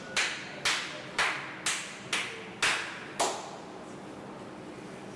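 Hand claps keeping a steady beat, about two a second: nine sharp claps, then they stop a little before halfway through.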